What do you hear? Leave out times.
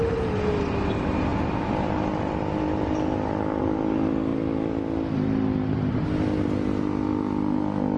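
Jet engines of a Boeing 737 airliner running at taxi power: a loud, steady rumble with a whine whose pitch slides up and down as the plane taxis and turns on the runway.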